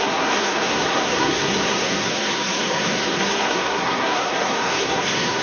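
Flatcars loaded with continuous welded rail rolling past, a steady rumble and rattle of wheels on track. Twice a held, many-toned pitched sound rises over it, each time for about a second and a half.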